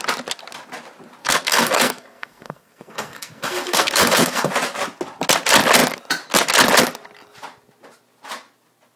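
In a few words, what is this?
toy blaster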